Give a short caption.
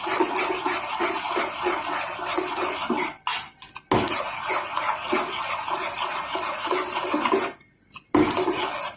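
A metal spoon stirring and scraping against the inside of a small stainless steel pot as leftover soap pieces melt in milk, with a few brief breaks.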